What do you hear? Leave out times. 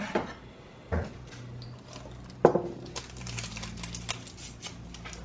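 Small handling sounds on a kitchen counter: clicks and knocks of things picked up and set down.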